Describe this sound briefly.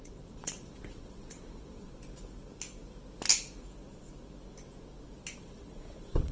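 Glidr Sahara clone balisong being flipped.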